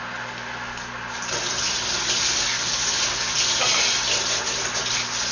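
Kitchen tap running into a sink, a steady rush of water that starts about one and a half seconds in.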